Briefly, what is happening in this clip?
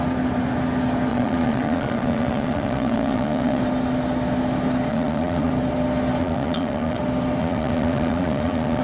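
Sumitomo HA60C asphalt paver's diesel engine running steadily while paving: a constant drone with a steady whine over it.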